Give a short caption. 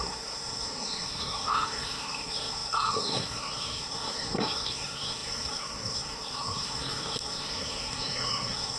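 Steady high-pitched drone of insects with faint repeated chirps.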